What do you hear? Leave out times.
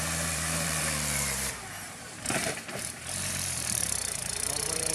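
Mahindra 475 DI tractor's four-cylinder diesel engine working hard under the load of a full trailer.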